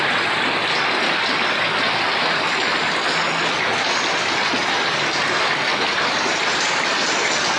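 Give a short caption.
Heavy rain falling steadily on house roofs and running off the eaves, a dense even hiss full of fine drop impacts.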